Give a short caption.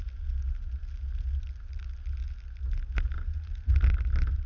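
Pickup truck running as it pulls a snow back blade, a steady low rumble with wind on the truck-mounted camera's microphone.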